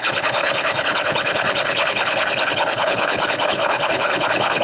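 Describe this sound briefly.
Flat steel hand file rasping across the steel frame of a C-clamp, filing down its rusty, gouged edge.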